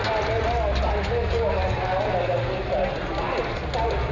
Baseball field, Cheers and refueling sound baseball game, Binaural recordings, ( Sound and Taiwan - Taiwan SoundMap project / SoundMap20121115-31 )